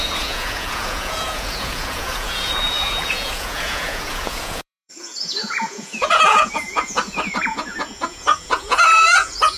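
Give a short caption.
Domestic chickens calling, with loud rising and falling calls from the rooster and hen.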